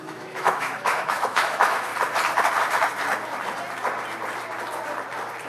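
Audience applauding, starting about half a second in, strongest over the next few seconds and thinning out toward the end.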